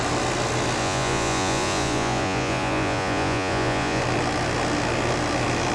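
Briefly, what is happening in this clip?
Trane outdoor condensing unit running steadily, compressor hum under the condenser fan's rush, while the refrigerant is pumped down into the unit with a service valve closed and the low-side gauge watched.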